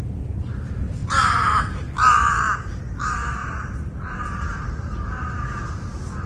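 A crow cawing six times, about one harsh call a second, the first two loudest and the rest fading away.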